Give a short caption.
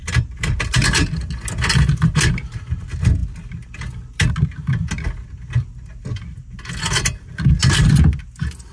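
Irregular metallic clicks, taps and clatter of hand work in a metal electrical disconnect box: a screwdriver on the terminals, wires being pushed and bent into place. A low steady hum runs underneath.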